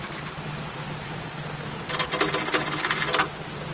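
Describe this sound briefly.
A tool working the windshield's window stops off the car body: rapid mechanical clicking in short bursts.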